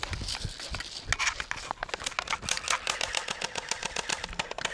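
Airsoft guns firing: one sharp crack about a second in, then from about halfway a quick run of sharp cracks at roughly six a second. A rustling hiss comes before the run.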